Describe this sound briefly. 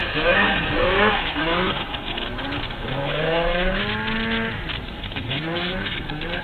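Turbocharged Polaris Dragon 800 two-stroke snowmobile engine revving up and down over and over.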